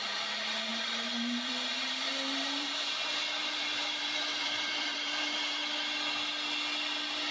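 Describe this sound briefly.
CNC router spindle spinning up to its set 18,000 rpm.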